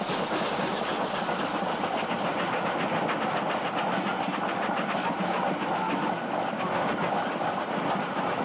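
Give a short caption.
Steam locomotive working hard.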